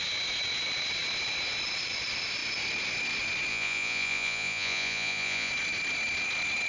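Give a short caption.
Škoda-built 556.0 class 2-10-0 steam locomotive letting off steam.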